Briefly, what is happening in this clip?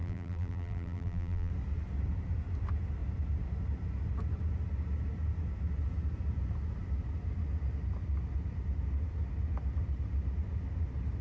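Steady low rumble of the 2018 Ford F-150's 5.0L V8 idling, heard from inside the cab, with a few faint clicks along the way.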